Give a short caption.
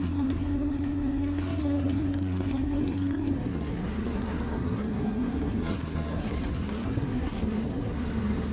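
Motorcycle engine at a steady road speed, with wind rushing over the microphone.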